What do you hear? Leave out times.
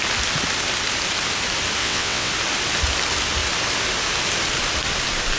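Steady rain falling in the forest, with a few single drops standing out as faint ticks.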